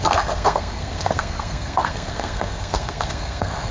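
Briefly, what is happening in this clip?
Scattered sharp clicks and taps at irregular intervals.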